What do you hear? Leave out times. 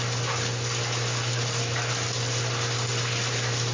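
Ceiling fan running.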